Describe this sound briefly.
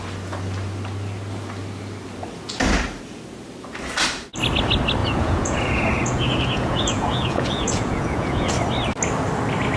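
Footsteps and small knocks.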